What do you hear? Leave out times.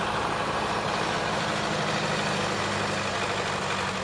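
Engine of a Ural truck fitted with a hydraulic timber crane, running steadily under load while the crane lifts cut pine logs onto its bed. The sound shifts abruptly a few times.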